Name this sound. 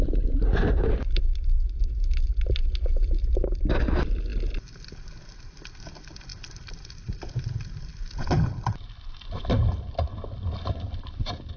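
water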